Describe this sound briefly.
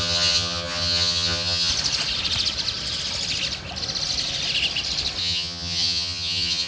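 A steady high-pitched trilling of insects over a rural outdoor background.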